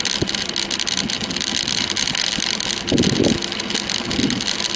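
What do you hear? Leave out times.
Steady rushing noise of a bicycle in motion on a tarmac lane: tyres on the road surface and wind over the microphone, with a few brief low knocks from bumps along the way.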